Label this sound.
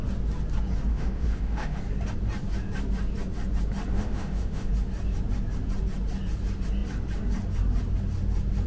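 paintbrush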